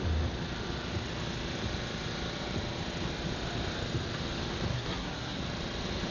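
A small engine running steadily, with a continuous low rumble.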